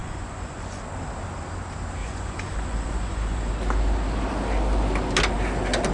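Two sharp metallic clicks about a second from the end, a 1974 Volkswagen Karmann Ghia's door latch being worked as the driver's door is opened, over a steady low outdoor rumble.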